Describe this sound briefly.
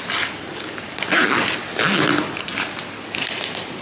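Small nylon backpacks being handled: irregular bursts of fabric rustling and crinkling.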